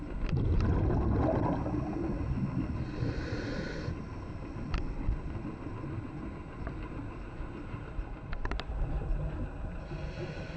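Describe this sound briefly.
Scuba diver breathing through a regulator underwater.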